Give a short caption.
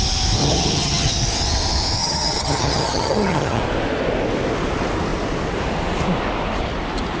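Rushing wind on the microphone of a rider speeding down a zipline.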